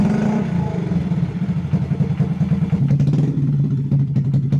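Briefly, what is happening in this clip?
Honda Revo Fit's single-cylinder four-stroke engine running at idle with light blips of the throttle, heard through its exhaust.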